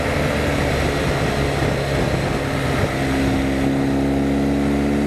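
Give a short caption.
BMW R1250GS Adventure's boxer-twin engine running under way, its note rising and falling with the throttle, heard over wind and road noise.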